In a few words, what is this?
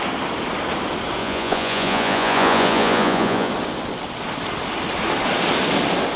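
ocean waves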